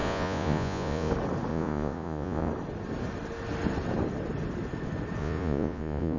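Airbus A320neo's twin turbofan engines running as the airliner rolls along the runway: a loud, steady rumble.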